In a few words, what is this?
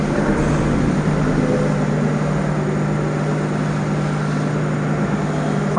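chanting voice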